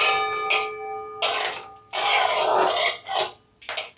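A metal spatula strikes a kadai, leaving a ringing tone that fades over about a second and a half, then scrapes and stirs mustard seeds sizzling in hot oil, with two shorter scrapes near the end.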